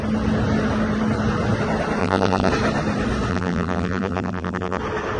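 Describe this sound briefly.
New Jersey Transit multilevel commuter coaches rolling past, a steady rumble of wheels on rail over a constant low hum. The noise fades gradually as the last car clears.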